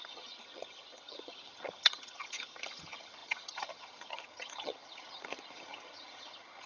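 Close-miked chewing of a mouthful of stir-fried meat and pepper strips: irregular wet smacks and clicks of lips and tongue.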